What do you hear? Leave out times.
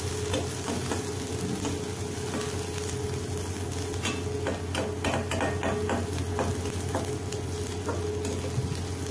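Chopped bottle gourd peel stir-frying in a kadai: a steady sizzle, with a metal spatula scraping and clicking irregularly against the pan. The sound starts abruptly a moment in.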